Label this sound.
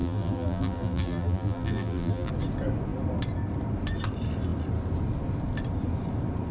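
kitchen torch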